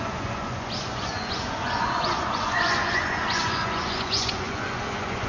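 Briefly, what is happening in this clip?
Small songbirds chirping.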